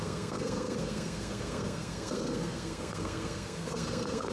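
Orange tabby cat purring as its cheeks and neck are massaged: a steady low rumble that swells a little louder every couple of seconds.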